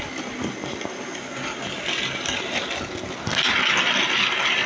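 Model railway goods train running on the layout, its wheels clattering and clicking over the rail joints and points as the wagons pass close. There is a dull thump under half a second in and a sharp click about three and a half seconds in, after which the clatter is louder and busier.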